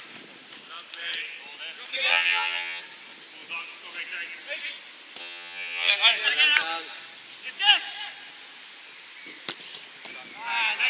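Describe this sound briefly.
Indistinct shouts and calls of players on a football pitch, coming in bursts, with a few sharp knocks of a football being kicked.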